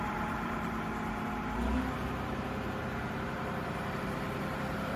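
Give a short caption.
Diesel engine of a large multi-axle mobile crane running steadily.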